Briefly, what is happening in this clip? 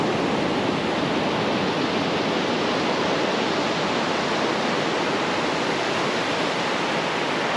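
Sea surf breaking on a beach: a steady noisy wash that swells and eases slowly.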